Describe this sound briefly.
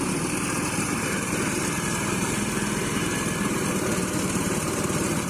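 WOLF-Garten Expert Scooter Pro riding mower's 382cc engine running steadily under load as the machine drives along cutting grass.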